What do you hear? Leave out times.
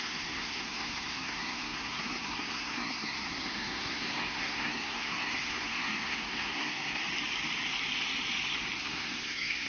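Shallow water pouring over the lip of a low concrete dam and splashing down its face into a pool: a steady rushing sound.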